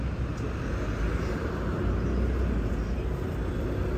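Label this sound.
suitcase wheels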